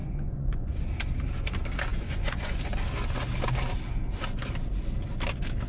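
Steady low hum inside a parked car's cabin, with scattered light clicks and crinkles of hands handling things, ending with a paper food wrapper being opened.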